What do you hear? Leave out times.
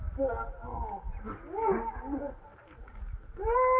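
Excited shrieks, squeals and laughter from people playing hot potato with a water balloon.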